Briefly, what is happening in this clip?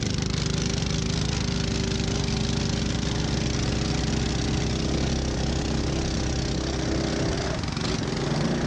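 Mega Moto 212 mini bikes' 212cc single-cylinder four-stroke engines running steadily under way, the engine note wavering a little with the throttle.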